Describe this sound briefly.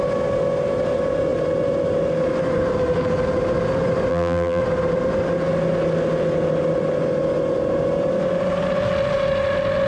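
FPV racing quadcopter's brushless motors and propellers whining steadily in flight, heard from on board over rushing air.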